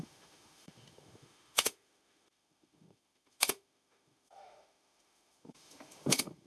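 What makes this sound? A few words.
nail gun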